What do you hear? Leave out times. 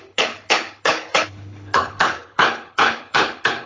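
Panel hammer tapping the edge of a sheet-metal panel over a curved dolly, folding a lip round the curve.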